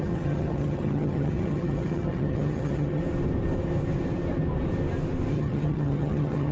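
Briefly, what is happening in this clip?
A Tokyu 8500 series electric train running at speed, heard from inside a motor car.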